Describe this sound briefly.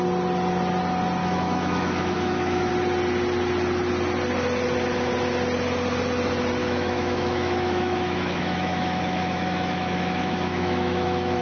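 Large turbocharged diesel standby generator set running steadily at its rated speed, with a constant hum. Its alternator is delivering 220 V.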